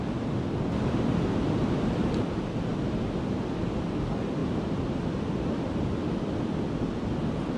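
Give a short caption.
Steady rush of white water pouring over a river weir and churning through the weir pool below.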